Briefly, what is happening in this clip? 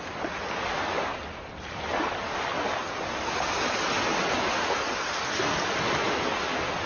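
Sea surf washing on a beach.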